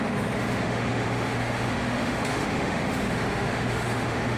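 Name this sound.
construction machinery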